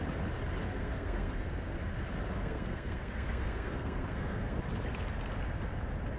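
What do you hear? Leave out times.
Safari vehicle on the move: steady engine and road rumble.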